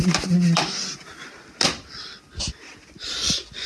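A short voiced hum at the start, then one sharp plastic click about two seconds in and soft rustling as a DVD case is handled.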